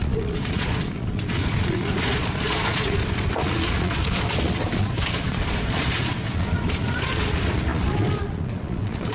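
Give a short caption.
Clear plastic wrap on the handles of small handbags crinkling as the bags are picked up and turned over by hand, in irregular rustles and sharp crackles.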